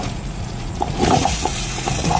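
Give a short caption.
Chopped vegetable pieces (bottle gourd, eggplant) tumbling from a bowl into a steel pot of hot masala, with scattered knocks of pieces landing.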